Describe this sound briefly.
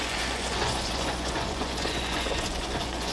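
Crab curry sizzling and bubbling in a frying pan as a wooden spatula stirs it, with a few sharp knocks of the spatula against the pan.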